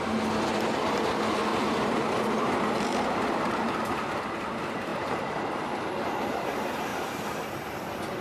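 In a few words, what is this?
passenger train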